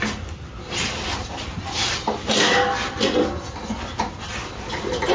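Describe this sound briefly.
Hands working a mower-deck V-belt onto its metal pulleys, pushing against the spring-loaded tensioner arm to get enough slack: rubbing and small knocks.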